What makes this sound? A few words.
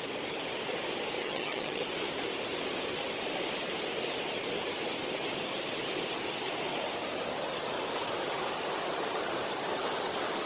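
river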